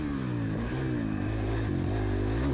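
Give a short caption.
KTM four-stroke motocross bike engine revving hard while it is ridden, its pitch rising and falling again and again as the rider accelerates, shifts and slows into corners.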